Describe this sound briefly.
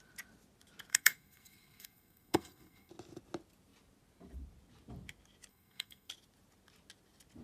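Hard plastic parts of a car key fob shell clicking and tapping as they are handled and pressed together by hand.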